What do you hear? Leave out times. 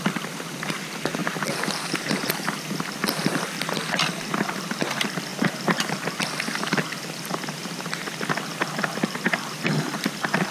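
Rain falling on open water and on a kayak: a steady hiss broken by many irregular sharp ticks of drops striking close by.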